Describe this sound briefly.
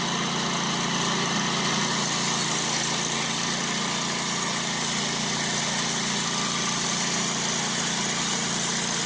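Wood-Mizer LT15 portable bandsaw mill running steadily: its engine note under a loud, even hiss as the band blade saws along a squared log.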